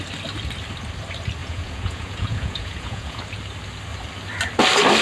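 Liquid poured from a steel bowl into a pot and mixed by hand, faint trickling and splashing. About four and a half seconds in, a sudden loud sizzle as tomatoes and curry leaves fry in hot oil in an aluminium pot, stirred with a crackle of clicks.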